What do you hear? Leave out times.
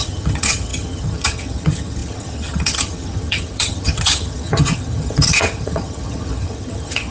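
Kitchen shears snipping through spiny lobster shell, giving irregular sharp snips and cracks in short bunches with quiet gaps between.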